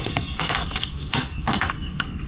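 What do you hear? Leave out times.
Scattered knocks and thunks of crab-net gear against a wooden pier's railing and deck as the nets are thrown and tied off.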